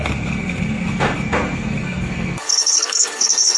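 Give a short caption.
Birds calling.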